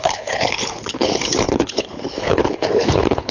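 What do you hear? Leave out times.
Ice being crunched and chewed, close to the microphone: clear ice balls cracking and breaking between the teeth in a dense run of sharp crunches.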